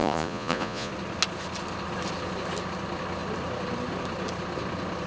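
An engine idling steadily, with a few sharp clicks and knocks in the first second and a half.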